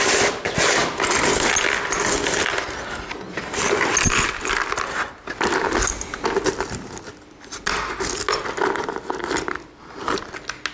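Loose metal rivets clinking and jangling against each other and the plastic bucket as a hand rummages and stirs through a bucketful of them. The rattling comes in irregular bursts with short pauses, loudest a little under four and a half seconds in.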